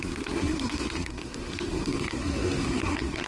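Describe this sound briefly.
Heavy rain pouring down: a continuous rushing noise under a dense, irregular patter of drops striking close to the microphone.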